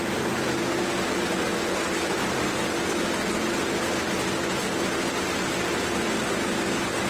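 Steady, even hiss with a faint low hum underneath: room tone with no speech.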